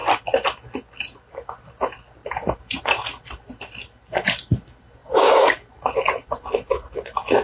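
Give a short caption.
Close-miked mukbang eating of tteokbokki.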